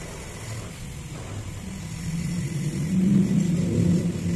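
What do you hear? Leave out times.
Steady hiss of a gas welding torch melting aluminium onto a motorcycle cylinder head.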